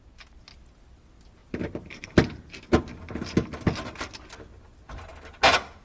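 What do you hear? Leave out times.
Irregular sharp clicks and knocks of a screwdriver and loose metal and plastic parts as screws are backed out of a refrigerator's interior panel, with a few longer stretches of scraping and rattling as the panel is handled.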